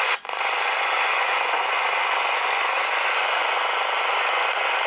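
Shortwave receiver's speaker giving steady static hiss between stations while a new frequency is keyed in, cutting out for a moment about half a second in as the radio mutes and retunes.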